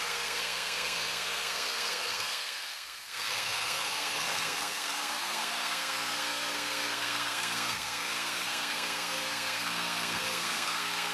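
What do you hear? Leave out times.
Cordless reciprocating saw with a long, flexible flush-cut blade running steadily, trimming protruding spindle and leg tenon ends flush with a hardwood chair seat.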